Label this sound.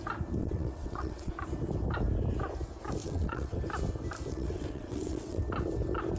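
raven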